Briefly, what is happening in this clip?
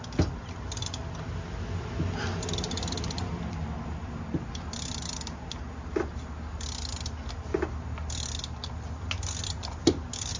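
3/8-inch socket ratchet on an extension and 5/8 spark-plug socket, loosening a spark plug.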